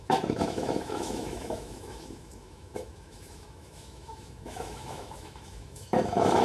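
Long-handled metal hoe raking drying areca nuts across concrete: the nuts rattle and the blade scrapes the ground in separate strokes, with the loudest stroke near the end.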